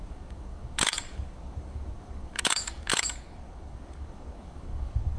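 CO2-powered BB replica rifle firing three sharp single shots, the first about a second in, then two close together about two and a half seconds in.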